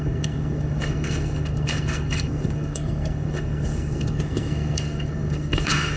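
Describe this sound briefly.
Small metal vanes of a Garrett GT17 variable-geometry turbo clicking and clinking against the nozzle ring and the metal bench as they are worked into place by hand.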